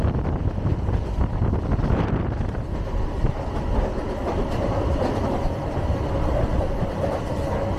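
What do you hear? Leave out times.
Passenger train running along the line, heard from on board: a steady rumble of wheels on rail with clickety-clack from the rail joints and a steady whining tone.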